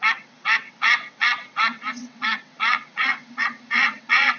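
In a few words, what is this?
duck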